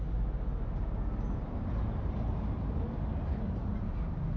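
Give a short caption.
Road traffic passing close by.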